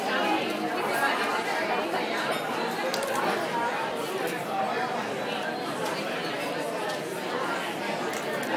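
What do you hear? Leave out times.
Steady background chatter of many diners talking at once in a busy restaurant.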